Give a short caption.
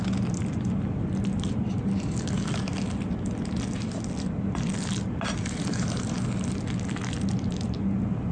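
Wooden spatula stirring sticky cooked black glutinous rice in a ceramic pot: soft wet squishing.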